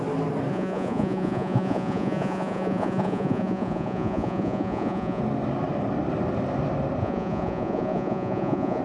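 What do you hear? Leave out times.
Several dirt-track race cars running together on the oval, a loud, steady blend of engine notes that waver in pitch as the cars go around.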